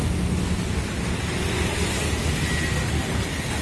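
Steady street traffic noise: a low rumble with an even hiss of tyres on a wet road, and no single event standing out.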